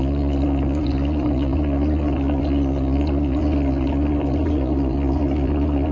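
Aquarium filter running: a steady motor hum under a continuous sound of water pouring into the tank.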